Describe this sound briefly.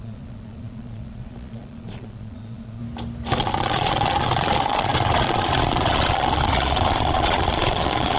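Home-built WALL-E track drive running: an NPC 2212 DC gear motor, fed only 6 volts for testing, driving plastic conveyor track over cast urethane rubber wheels and sprockets.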